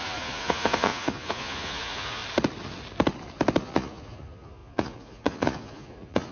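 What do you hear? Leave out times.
Fireworks: a steady crackling hiss under many sharp bangs and pops from bursting shells.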